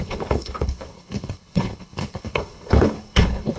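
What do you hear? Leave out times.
Handling noise from the phone camera being picked up and moved: irregular knocks and taps with short bursts of rubbing.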